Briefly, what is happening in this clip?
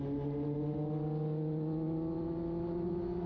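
Kawasaki Z1000 inline-four engine and exhaust, heard from the rider's seat while under way. The engine note climbs under throttle and drops back several times as the bike shifts and rolls off.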